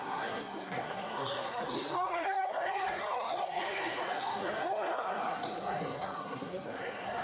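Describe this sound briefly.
Indoor basketball game: sneakers squeaking on the hardwood-style court, a ball bouncing, and the voices of players and onlookers, in a large echoing gym.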